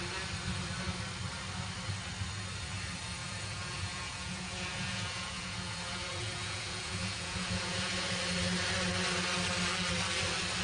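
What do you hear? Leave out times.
Small electric tricopter's motors and propellers buzzing steadily while it hovers low, their pitch wavering slightly with throttle corrections.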